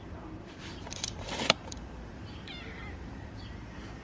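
A black-and-white kitten mewing faintly once, a short falling call about three seconds in, after a brief rustle about a second in.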